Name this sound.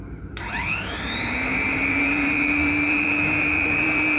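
rotary tool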